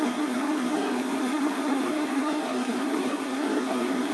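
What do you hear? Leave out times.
DC TIG welder striking an arc.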